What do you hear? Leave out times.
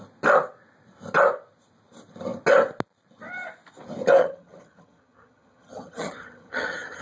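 A dog barking.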